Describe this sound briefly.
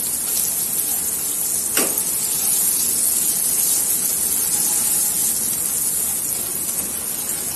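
Butter sizzling in hot melted sugar in a nonstick pan as it is stirred in with a silicone spatula, the butter-adding stage of making caramel sauce: a steady hiss.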